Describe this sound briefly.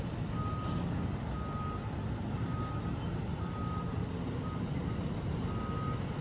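Fire rescue truck's engine running as it reverses with a boat trailer.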